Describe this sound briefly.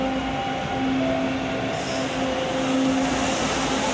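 Bombardier T1 subway train in a station, its motor whine and wheel-on-rail noise growing louder, with a high hiss at the loudest part.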